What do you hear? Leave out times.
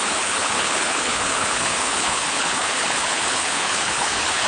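Waterfall and its rocky stream rushing steadily.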